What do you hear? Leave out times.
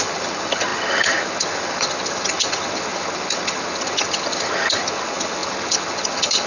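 Picking a Master Lock 140 brass padlock with a Southord jackknife pick and tensioner: irregular sharp metallic clicks and ticks as the pick works the pins in the keyway, a few much louder than the rest.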